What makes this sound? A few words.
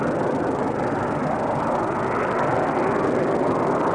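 jet airliner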